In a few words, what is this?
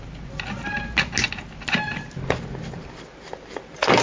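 screwdriver parts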